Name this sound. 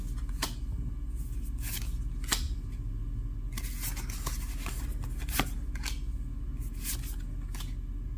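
trading cards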